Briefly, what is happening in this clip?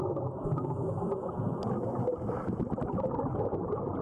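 Scuba diving heard underwater through a camera housing: a steady, muffled churning rumble of water and exhaled bubbles.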